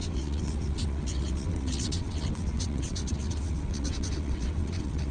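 Felt-tip marker writing on paper: a run of short, quick strokes as a phrase is written out, over a faint steady low hum.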